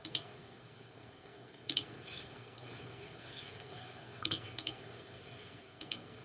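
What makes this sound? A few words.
computer mouse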